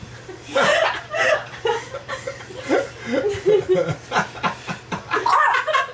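People laughing in short repeated bursts, loudest near the end.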